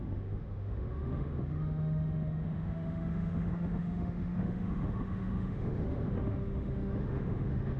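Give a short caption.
Bass boat outboard motor running steadily at speed, with wind buffeting the microphone.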